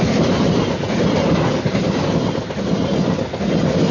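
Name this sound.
train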